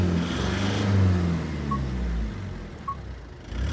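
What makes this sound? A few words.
diesel engine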